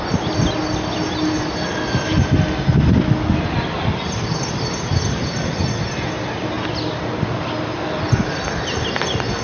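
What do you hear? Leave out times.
Outdoor ambience.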